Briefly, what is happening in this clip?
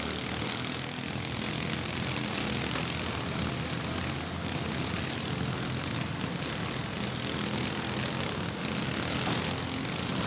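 Several riding lawn mowers' small gasoline engines running together in a steady drone.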